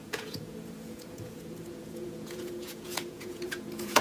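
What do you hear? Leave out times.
Tarot cards being shuffled and handled: faint, irregular rustles and soft clicks of cards, over a quiet low hum.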